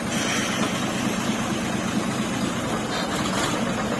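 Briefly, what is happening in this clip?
Diesel engine of a Mitsubishi Fuso tanker truck labouring under load up a steep climb at low speed. The engine note wavers and shifts in pitch.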